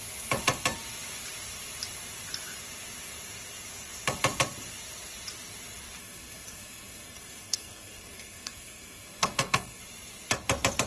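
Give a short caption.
Diced onions sizzling in oil in a frying pan over medium heat, a steady frying hiss. Clusters of sharp taps of a utensil on the pan come now and then.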